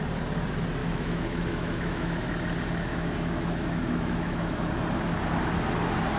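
A minibus engine idling with a steady low hum, growing a little louder near the end.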